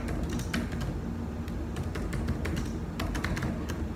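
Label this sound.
keyboard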